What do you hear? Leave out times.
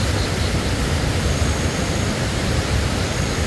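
Steady rushing noise with a deep rumble for most of its length.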